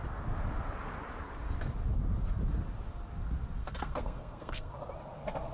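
Skateboard wheels rolling fast over concrete with a steady rumble, and a few sharp clicks as the wheels cross pavement joints.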